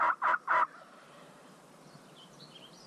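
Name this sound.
wild turkey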